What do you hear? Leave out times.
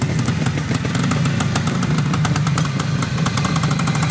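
Twin-shock trials motorcycle engine running at low revs while the bike picks its way slowly through the section.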